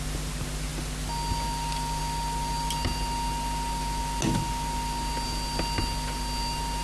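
Steady test tone from a small tuner-metronome's speaker, starting about a second in, fed into a CB radio's hand microphone to set the transmitter's FM deviation. A few clicks of the microphone being handled against it, one sharp knock about halfway.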